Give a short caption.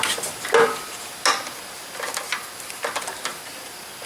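Hands working a small engine's new ignition coil wire and plug cap into place: scattered light clicks and taps.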